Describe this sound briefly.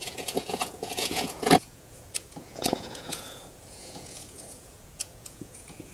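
Small screwdriver scraping and picking burnt-out gasket residue from a brass Coleman lantern fuel filler cap insert.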